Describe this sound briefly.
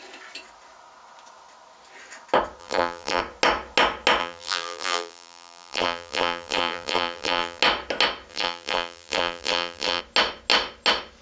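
Hand filing of a small silver piece with a needle file against a wooden bench pin, in uneven scraping strokes.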